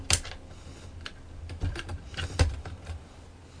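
Plastic clicks and rattles of a desktop's DIMM slot latches being pushed open and a DDR2 memory stick being worked out of its slot: two sharp clicks, one near the start and one past halfway, among lighter ticks.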